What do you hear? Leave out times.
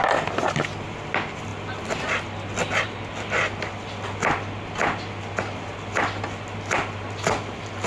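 Knife chopping fresh parsley on a cutting board.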